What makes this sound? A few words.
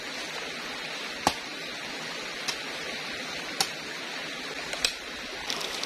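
machete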